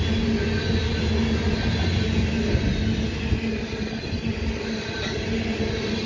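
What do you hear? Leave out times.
Freight train's railroad tank cars rolling past, steel wheels on rail making a steady, continuous rolling noise with a faint high whine over it.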